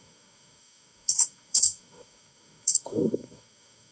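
Three faint, light clicks, about 1.1, 1.6 and 2.7 seconds in, the last followed by a brief low rustle.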